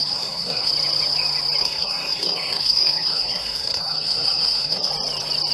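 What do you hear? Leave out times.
Chorus of night insects trilling steadily at a high pitch, with a faint low hum underneath.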